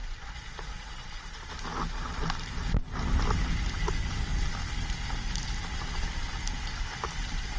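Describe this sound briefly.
Underwater ambience heard from a speargun-mounted camera: a steady fine crackling over a low rumble of moving water.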